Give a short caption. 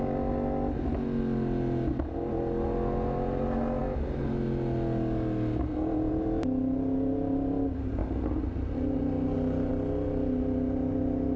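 Yamaha R1M's crossplane inline-four engine running under way.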